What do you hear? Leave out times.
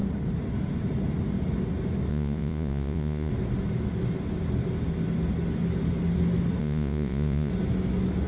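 Jet airliner cabin noise as a Boeing 737-800 rolls on the ground: a steady low rumble and hiss of its CFM56-7B engines and wheels.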